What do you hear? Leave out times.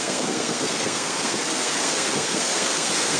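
Ocean surf breaking and washing through the shorebreak: a steady, unbroken rushing hiss.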